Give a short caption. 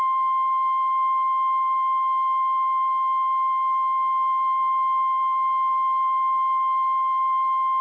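Steady line-up test tone accompanying colour bars at the head of a video transfer: one unbroken, constant pitch at an even level.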